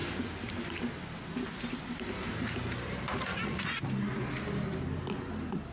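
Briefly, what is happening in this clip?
Footsteps and an old wooden door being opened.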